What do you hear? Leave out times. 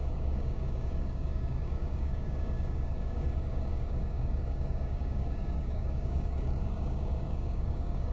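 Helicopter engine and rotor noise heard inside the cabin in level flight: a loud, unchanging low drone with a faint steady hum above it.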